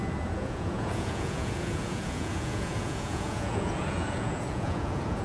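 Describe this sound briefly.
Dense, steady factory-floor noise from a car body shop's robotic production line: machinery, conveyors and a strong hiss blended together.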